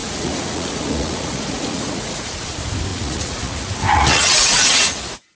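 Steady rumbling noise, like thunder with rain, then a loud rushing burst about four seconds in that cuts off suddenly into silence.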